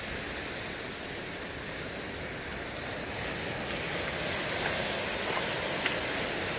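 Surf breaking and washing up a beach, with wind on the microphone; the wash gets a little louder about halfway through.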